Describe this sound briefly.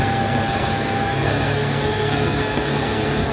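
Twin outboard motors on a speedboat, with wind and rushing water.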